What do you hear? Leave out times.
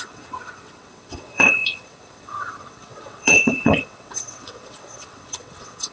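Basting brush knocking against the rim of a small ceramic cup as it is dipped.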